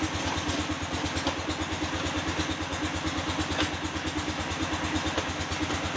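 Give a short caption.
Concrete pan mixer running steadily with a fast, even mechanical pulse, churning a batako mix of sand, cement and coral-stone waste.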